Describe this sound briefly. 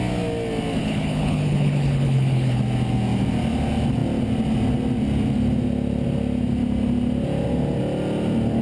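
De Tomaso Pantera race car's V8 engine running hard on track, heard from inside the cockpit.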